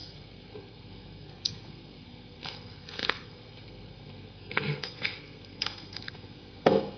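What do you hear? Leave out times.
Handling noises from small skincare items at a table.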